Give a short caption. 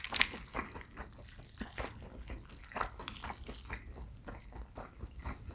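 Close-miked eating of a rotisserie chicken by hand: irregular soft, wet chewing and tearing sounds as the meat is pulled apart and chewed.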